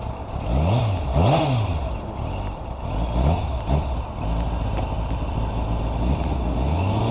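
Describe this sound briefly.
Kawasaki ZX-11's inline-four engine running at idle and revved with quick throttle blips.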